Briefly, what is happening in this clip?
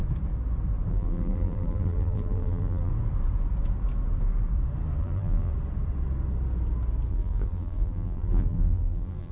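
Cabin sound of a 2021 Toyota Aygo's 1.0-litre three-cylinder VVT-i engine under way, with engine pitch climbing and dropping repeatedly as it accelerates and shifts, over steady low road rumble.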